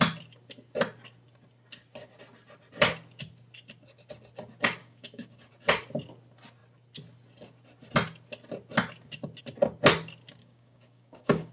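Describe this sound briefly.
Small knife peeling and trimming fresh ginger root on a wooden cutting board.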